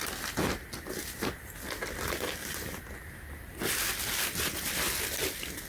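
Clear plastic poly bags crinkling as a folded cotton T-shirt is handled in and out of them: scattered short rustles at first, then a longer stretch of crinkling in the second half.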